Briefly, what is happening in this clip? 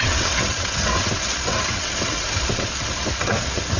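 Green beans sizzling in a hot pan as they are stirred, with a steady hiss and occasional light scrapes and clicks of the stirring utensil against the pan.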